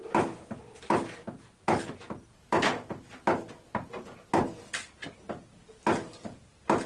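Wooden mallet striking a froe driven into a block of wood to split off shingles: a steady run of sharp knocks, a little under one a second, with lighter taps between.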